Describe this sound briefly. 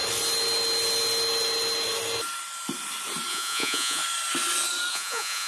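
Eufy HomeVac H11 Pure handheld vacuum cleaner running steadily.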